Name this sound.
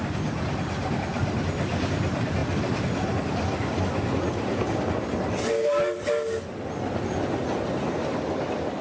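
steam locomotive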